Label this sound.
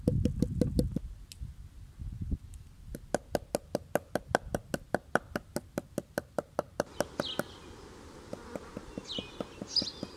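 meat tenderizer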